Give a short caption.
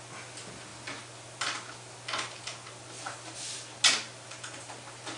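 Scattered light clicks and knocks, about half a dozen, from an EVGA 120 mm AIO liquid cooler's pump head and its mounting screws being handled and fitted onto a CPU socket mount.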